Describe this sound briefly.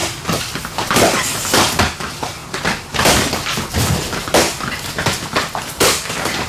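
Scuffle of a multi-attacker baton drill.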